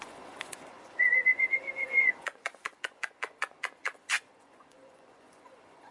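A high, slightly warbling whistle lasting about a second, then a quick run of about ten sharp clicks, roughly five a second.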